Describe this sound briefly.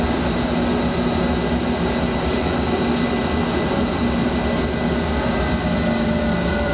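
Tram running along, heard from inside the passenger car.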